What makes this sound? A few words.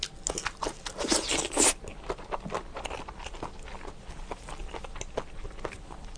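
chewing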